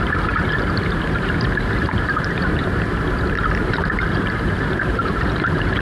Štadviliai, Lithuania, small dam underwater
water falls sfom the small dam and turns the wheel of the mill. hydrophone just several metres away from the dam